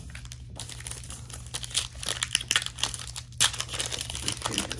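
Foil trading card pack being torn open and crinkled in the hands: irregular crisp crackling that starts about a second in.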